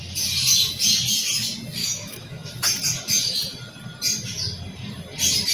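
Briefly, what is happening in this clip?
Scissors snipping through fabric in a series of short cuts at an irregular pace.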